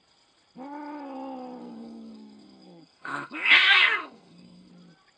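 Cats caterwauling while mating: a long yowl that slowly falls in pitch, then a much louder, harsh screech about three seconds in that trails off into a lower, quieter call.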